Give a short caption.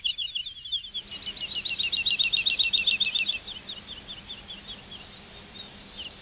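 Songbirds singing in three cut-together clips, each a run of fast repeated notes and trills.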